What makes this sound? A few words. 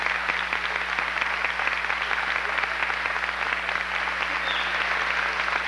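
applause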